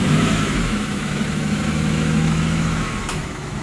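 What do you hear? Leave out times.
Small hatchback car engines running at low speed as the cars roll slowly past.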